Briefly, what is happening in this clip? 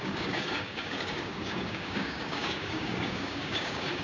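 Automatic cartoning machine running while packing metal hinges: a steady mechanical clatter full of quick clicks and knocks.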